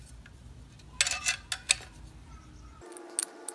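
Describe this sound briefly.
Small metal hardware clinking and clicking as screws, washers and a small wrench are handled on a Speed-Tie handlebar mount, with irregular sharp clicks over a steady low hum.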